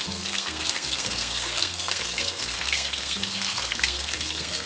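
Besan-battered chicken leg pieces deep-frying in hot oil in a karahi: a steady, dense bubbling and crackling sizzle.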